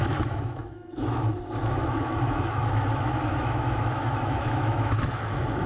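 3D-printed PLA RC mini tank driving, with its brushless motors running and its belt-driven plastic tracks rolling over the concrete floor and up onto a plywood ramp, picked up close by a camera mounted on the tank. The drive sound drops out briefly about half a second in, then runs on steadily.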